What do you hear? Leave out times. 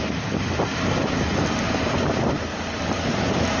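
Road traffic heard from a moving vehicle, with wind buffeting the microphone.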